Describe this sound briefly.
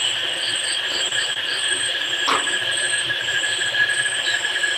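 Insects chirring steadily in a night chorus, with rapid, repeating chirp trills above the steady drone.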